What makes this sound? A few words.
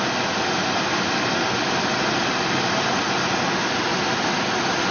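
spray welding torch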